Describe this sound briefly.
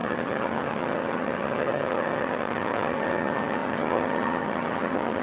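Running sound of a Meitetsu 6000 series resistance-control electric train: a steady rumble of the moving train, with thin whines that slowly rise in pitch.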